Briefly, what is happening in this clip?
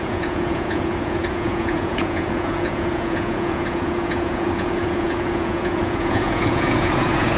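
Class 37/9 diesel locomotive 37906's Ruston RK270T engine ticking over.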